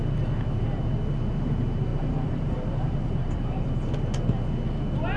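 Open-air soccer field ambience: a steady low rumble with faint, distant shouts from players, and a single sharp knock about four and a half seconds in.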